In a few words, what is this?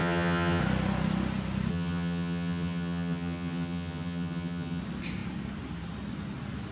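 motor vehicle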